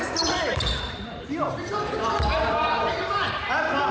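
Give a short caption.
A basketball bouncing a few times on a wooden sports-hall court, each bounce a sharp thud, amid voices carrying through the hall's echo.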